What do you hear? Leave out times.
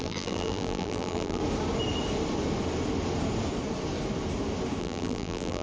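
Sambalpur–Shalimar Superfast Express passenger train rolling along the rails with a steady rumble.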